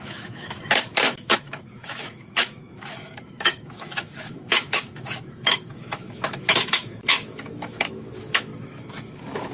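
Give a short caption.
Wooden boards knocking and clattering against each other as they are handled and stacked on a wooden table.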